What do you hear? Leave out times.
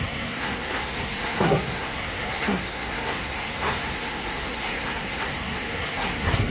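Sand running out of a Faccs hopper wagon's bottom doors into an unloading-bridge tub: a steady rushing hiss with scattered knocks.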